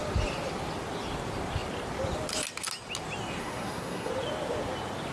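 A suppressed .22 PCP air rifle firing: a quick cluster of sharp cracks and clicks about halfway through, over steady outdoor background noise.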